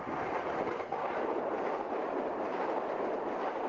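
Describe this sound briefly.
Limited express electric train passing at high speed.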